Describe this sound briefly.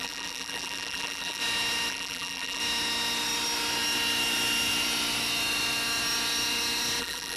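Radio-controlled Schweizer 300 scale model helicopter hovering low, its motor and rotors giving a loud, steady whine whose pitch wavers slightly as it holds its hover.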